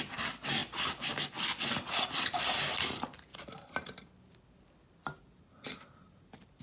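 A thin blade sawing back and forth through a block of Woodland Scenics white foam riser, a rasping scrape at about five strokes a second, stopping a little over two and a half seconds in. A few faint clicks and taps follow as the cut pieces are handled.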